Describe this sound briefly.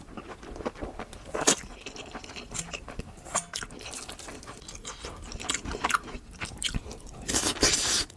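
Close-miked eating of noodles in a thick spicy sauce: wet slurps and chewing, with chopsticks scraping a stainless steel bowl.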